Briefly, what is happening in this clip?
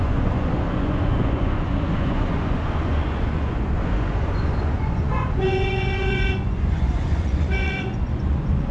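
Street traffic heard from a moving vehicle: a steady engine and road rumble.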